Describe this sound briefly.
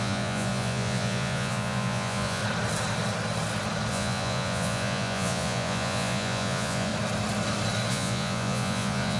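John Deere combine harvester running during soybean harvest: a steady diesel engine drone with a deep hum, growing slightly louder as it comes nearer.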